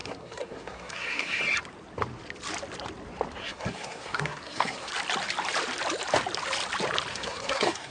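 A hooked zander splashing and thrashing at the water's surface beside the boat as it is reeled in and lifted out. There is a short reel whir about a second in, and wind-driven waves are lapping.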